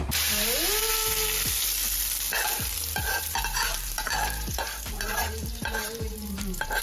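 Tempering in hot oil: the oil bursts into a loud sizzle about a third of a second in as something is dropped into the pan. It keeps frying steadily, with sharp clicks and knocks of a spoon stirring in the pan.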